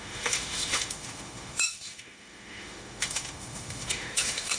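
A metal spoon clinking and scraping against a mixing bowl and a metal baking pan as crumble topping is spooned onto apples, with one sharp clink about two seconds in and a run of quicker clicks near the end.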